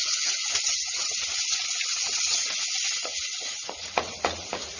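Tomato sauce sizzling in hot olive oil and onions in a stainless steel pot, the hiss slowly dying down. Near the end a wooden spoon stirs it, with a few light knocks against the pot.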